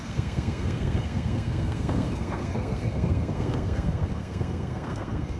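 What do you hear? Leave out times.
Freight train of railway tank wagons rolling past on the rails, a steady rumble of wheels on track.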